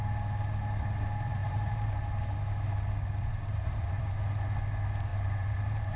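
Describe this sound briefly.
Kymco Citycom S 300i scooter's single-cylinder engine running steadily at cruising speed, heard from onboard over a steady rush of noise.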